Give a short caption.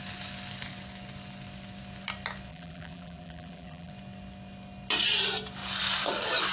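Paku remudang fern greens sizzling in a pan as they are stirred with a metal spatula.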